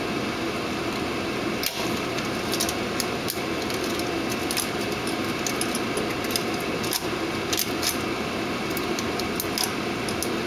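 Irregular small metallic clicks and rattles of hands adjusting and threading film on a Christie P35GPS 35mm film projector, over a steady hum of projection-booth machinery.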